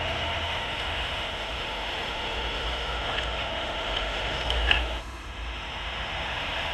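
Small electric drive motors and plastic gearboxes of radio-controlled Bruder toy tractors whirring steadily as they drive. A sharp click comes just before the five-second mark, after which the whir drops off briefly and then builds again.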